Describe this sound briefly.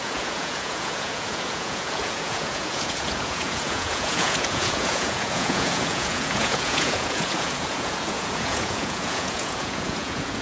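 Steady rush and splash of river water churned around a 4x4's wheels as it drives through a shallow, fast-flowing river, with a few brief louder splashes.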